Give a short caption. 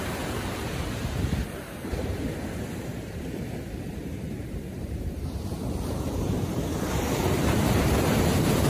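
Ocean surf washing onto a sandy beach.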